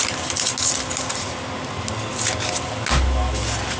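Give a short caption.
Trading cards and plastic card holders being handled at a table.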